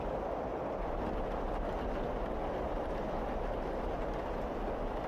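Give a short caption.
Steady rain falling on a roof and windows: a dull, even rush with a few faint ticks of drops.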